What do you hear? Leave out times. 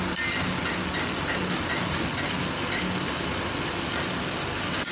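Gulgule fritters frying in hot oil in a cast-iron pan.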